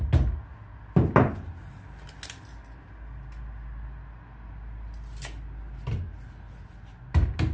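Scattered knocks and clunks from the clamped metal bars and lead strip being handled on a wooden bench. Near the end comes a fast run of dull blows: a rubber mallet starting to bend the protruding lead over to form flashing.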